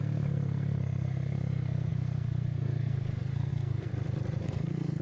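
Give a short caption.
Motorcycle engine running steadily.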